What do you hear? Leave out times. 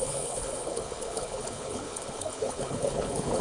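Scuba diver breathing through a regulator, heard underwater.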